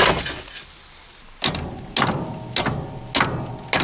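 A short clatter, then five sharp knocks on metal, each with a brief ring, evenly spaced at about one every 0.6 s.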